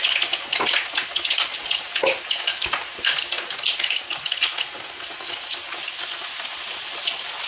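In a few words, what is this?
frying oil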